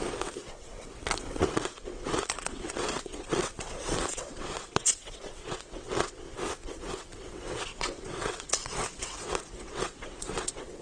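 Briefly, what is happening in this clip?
Close-miked crunching and chewing of a chunk of refrozen ice: a dense, irregular run of crisp crunches and crackles as it is bitten and chewed.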